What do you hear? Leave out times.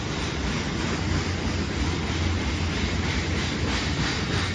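Canadian Pacific welded-rail train cars rolling past at close range: steady wheel-on-rail rumble with a regular, rhythmic clatter of the wheels.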